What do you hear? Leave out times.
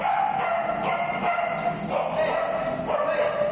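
Dogs vocalizing in play.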